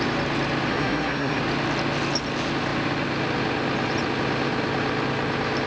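Log skidder's diesel engine running steadily at low revs as the machine creeps forward, wrapping a tire chain around the tire.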